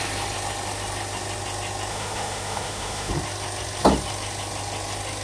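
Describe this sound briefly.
A few sharp knocks and clicks of handling.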